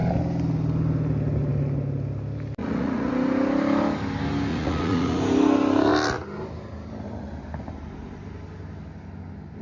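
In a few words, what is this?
car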